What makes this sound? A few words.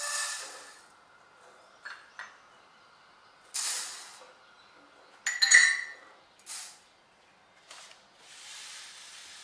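birds, kitchen utensils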